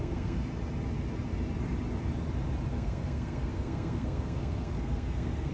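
Excavator's diesel engine running steadily, heard from inside the closed operator's cab.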